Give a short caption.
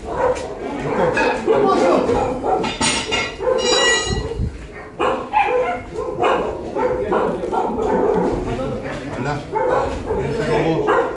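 A dog barking repeatedly among men's voices and a called command.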